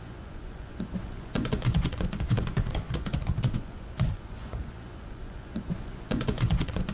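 Typing on a computer keyboard: two runs of rapid keystrokes, with a single louder click between them about four seconds in.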